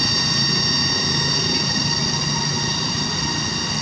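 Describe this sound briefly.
Cicadas calling in chorus in the forest at dusk: a steady, high-pitched whine made of several unchanging pitches, over a low steady rumble.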